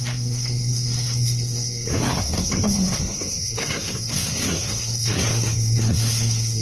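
Cicadas singing in a steady, high-pitched chorus, with a low steady hum beneath and a few soft knocks and rustles from household activity.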